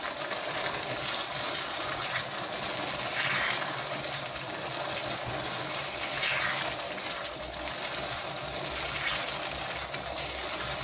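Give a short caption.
Lentil and tomato curry sizzling and bubbling in a small frying pan while a silicone spatula stirs it now and then.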